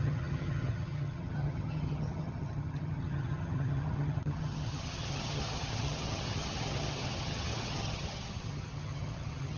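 Outdoor ambience: a steady low rumble, loudest in the first half, joined about halfway by a steady high hiss that fades out near the end.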